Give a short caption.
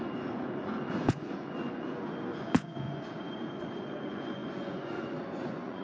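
Inside an R188 subway car running on elevated track: a steady rumble of wheels and running gear.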